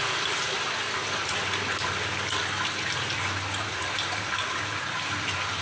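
Spoons and chopsticks clicking and scraping against a metal wok as people eat from it, over a steady rushing background noise with a low hum.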